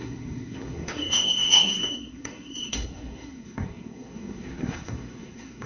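Metal oven rack squealing on its rails as it is pushed back into the oven, about half a second in, then a shorter squeak. Near the end, aluminium foil crinkles as it is pulled back off a meatloaf pan.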